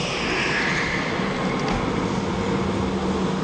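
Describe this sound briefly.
Electric go-kart motor whining, its pitch rising and falling with speed through the corners.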